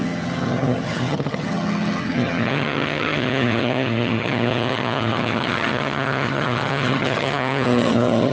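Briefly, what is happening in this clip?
Rally cars at full attack on a special stage: engines revving hard, pitch climbing through upshifts and dropping off for braking.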